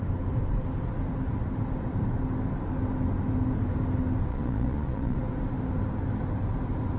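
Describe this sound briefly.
Steady in-cabin road noise of a 2022 Infiniti QX55 cruising at highway speed: tyre and wind rush over a low hum from its 2.0-litre variable-compression turbo four.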